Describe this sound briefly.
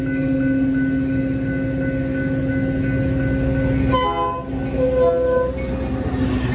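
Metra bi-level commuter train passing close by, its wheels and cars rumbling and clattering on the rails.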